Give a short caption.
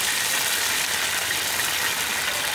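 Dried red chillies and curry leaves frying in hot oil in a wide metal pan: a steady, even sizzle.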